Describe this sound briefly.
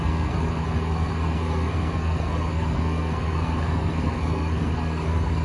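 Tractor engine running steadily at a constant speed.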